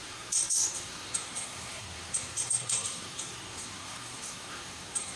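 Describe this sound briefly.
Liquid lipstick being applied to the lips with a doe-foot applicator.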